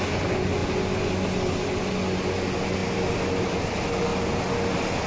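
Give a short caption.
A steady engine hum that holds unchanged, over a constant rushing noise.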